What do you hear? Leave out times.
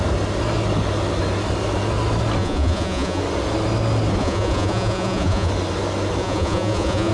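Jeep Wrangler JL engine running while driving.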